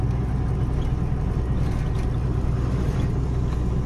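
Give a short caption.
Tata 3118 truck's diesel engine running steadily at cruising speed, heard from inside the cab, with the even rush of tyres and road.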